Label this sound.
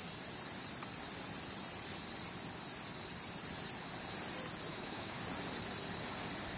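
cicadas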